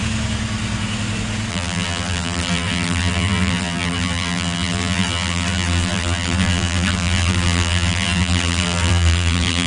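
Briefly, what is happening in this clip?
Scania 164's V8 diesel engine running steadily as the truck's tipper trailer body lifts to dump gravel.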